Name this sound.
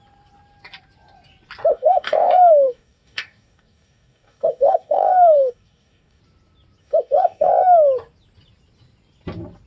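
dove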